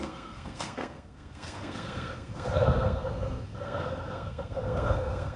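Heavy breathing of the person holding the phone, with a few long breaths about a second apart in the second half, each carrying a faint steady tone.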